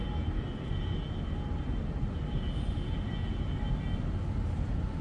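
Steady low rumble of distant engine noise, with faint thin high tones running above it.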